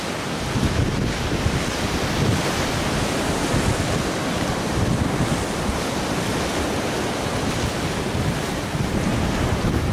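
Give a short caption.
Choppy sea with waves breaking, mixed with strong wind buffeting the microphone in gusts.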